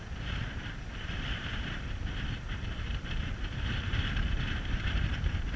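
Wind buffeting the microphone, with the rushing wash of choppy water around a small boat that swells and fades every second or so.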